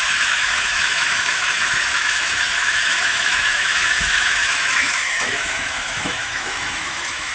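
Chicken and masala sizzling in hot oil in a kadhai, a steady frying hiss that eases off a little about four and a half seconds in, with a faint knock or two.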